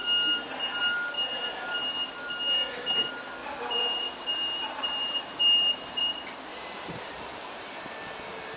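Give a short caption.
Linde E35P electric forklift reversing.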